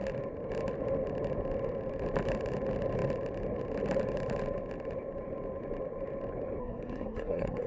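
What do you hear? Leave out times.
Steady wind and road rumble picked up by a camera mounted on a moving bicycle, with a constant hum running under it. A few sharp knocks from bumps in the road.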